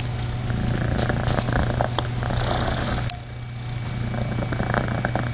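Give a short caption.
Domestic cat purring steadily close to the microphone, the purr swelling with each breath.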